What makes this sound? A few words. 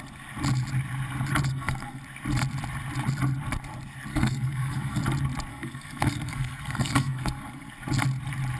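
rowing shell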